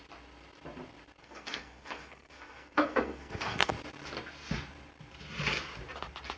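A few scattered knocks and clatters of kitchen handling, the loudest about two and a half to three and a half seconds in: a plastic oil bottle set down and an onion handled on a plastic cutting board.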